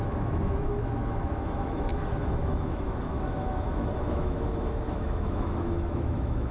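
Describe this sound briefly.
Low-floor light-rail tram running along the track: a steady rolling rumble.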